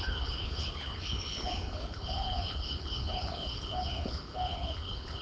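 Insects chirring in a steady high pulsing drone, with a bird giving about five short, arched whistled notes in a row from about two seconds in.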